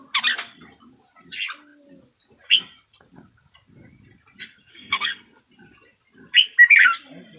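Red-whiskered bulbul calling in short, separate chirps a second or two apart, ending in a louder quick burst of notes.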